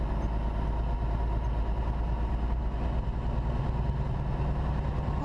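Steady drone of an 18-wheeler's diesel engine and road noise heard inside the cab while cruising on the highway.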